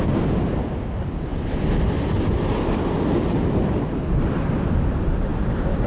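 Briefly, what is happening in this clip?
Ocean surf breaking and washing up the beach, a steady rushing that swells and eases, with wind buffeting the microphone.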